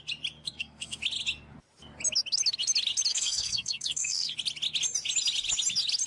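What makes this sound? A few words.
goldfinch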